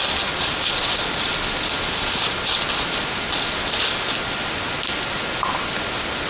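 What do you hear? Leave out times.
Common ravens moving about on snow.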